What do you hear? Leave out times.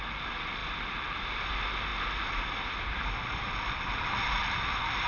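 Airflow rushing over the camera's microphone in paraglider flight.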